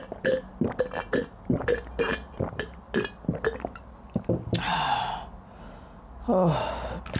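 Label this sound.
person drinking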